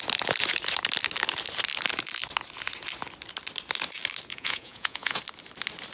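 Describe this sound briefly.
A foil Pokémon booster pack wrapper being torn open and crinkled.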